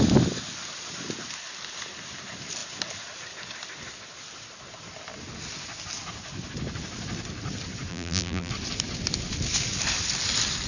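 Podenco Andaluz hunting dog panting hard and rhythmically, overheated and worn out from working through the reeds in summer heat. There are scattered clicks, and a louder noisy stretch comes about ten seconds in.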